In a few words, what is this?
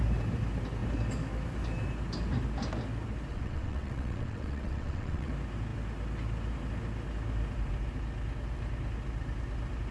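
diesel engine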